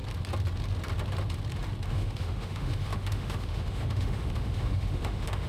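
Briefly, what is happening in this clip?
Rain pattering on a car's windshield and body, heard from inside the cabin over steady tyre and road rumble.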